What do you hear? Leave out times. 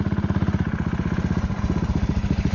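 Several large motorcycle engines running as a group rides off at low speed, in an even low pulsing.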